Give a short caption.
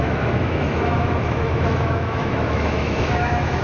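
Class 68 diesel locomotive, with its Caterpillar V16 engine, working under load as it hauls a Mk5 coach set away from a standstill. A steady low engine drone runs under the rumble of the coaches rolling past.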